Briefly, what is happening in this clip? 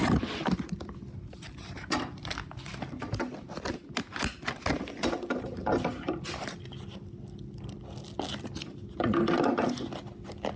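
A package being opened by hand: cardboard and plastic wrapping crinkling and tearing in irregular bursts, with scattered clicks and rustles between.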